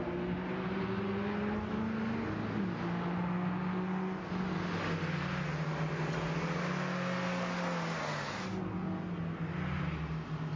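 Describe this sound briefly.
Peugeot 306 engine revving hard through a timed lap: its pitch climbs and drops again and again with the gear changes and lifts for corners.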